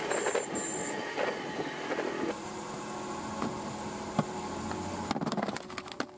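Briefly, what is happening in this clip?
Renault car creeping forward at low speed, engine running and tyre rolling on gritty asphalt, as its front wheel is driven against a motorcycle helmet lying on the road.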